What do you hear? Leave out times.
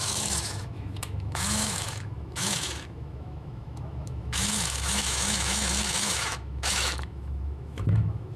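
Cordless electric screwdriver driving small screws into a plastic toy remote-controller housing in five short runs.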